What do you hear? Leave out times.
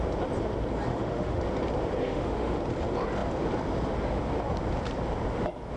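Amtrak Capitol Limited passenger train running along the track, its steady rolling noise heard from inside a passenger car.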